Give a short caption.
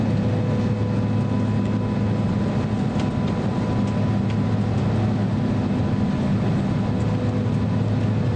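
Cabin noise of a Boeing 767-300 taxiing after landing: a steady low drone with a thin, steady high tone over it.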